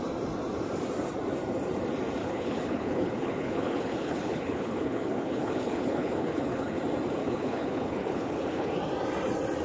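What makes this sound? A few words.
steam vent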